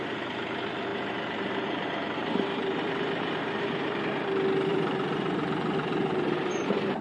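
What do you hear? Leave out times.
John Deere 5103S tractor's diesel engine running steadily under load while it pulls a cultivator through the soil, with a few sharp clicks early on. It grows louder as the tractor comes closer.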